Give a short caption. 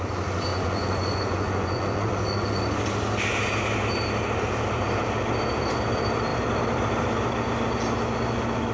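Loaded stone hopper wagons rolling slowly during shunting, over the steady drone of the Alsthom ALS 4150 diesel locomotive's MTU engine.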